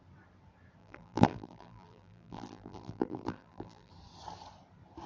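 Scissors working at the string tied round a cardboard parcel box: one loud sharp click about a second in, then runs of smaller clicks and scraping rustles. The scissors are blunt.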